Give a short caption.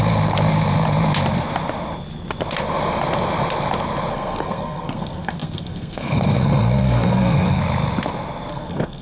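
A man snoring.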